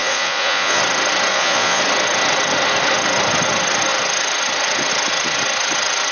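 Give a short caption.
Milling machine running steadily.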